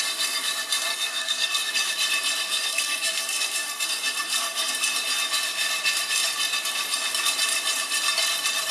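Cubes of idli sizzling and crackling in sesame oil in a nonstick frying pan while a spatula stirs and tosses them through the idli podi. A steady whine runs underneath.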